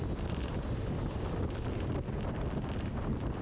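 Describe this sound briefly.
Heavy wind buffeting the microphone of a camera on a moving motorbike: a loud, steady low rumble of wind noise.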